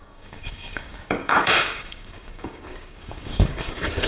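Handling noise on a tabletop: a few light knocks, a sharper scrape or rustle about one and a half seconds in, then low thumps near the end as a cardboard tool box is picked up.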